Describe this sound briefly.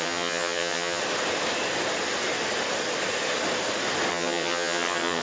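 Steady, even hiss with a faint hum from a hydraulic road-simulator test rig and its lab machinery running, with no knocks or rhythm.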